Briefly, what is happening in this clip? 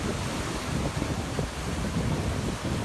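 Ocean surf washing over and around coastal rocks, with wind buffeting the microphone.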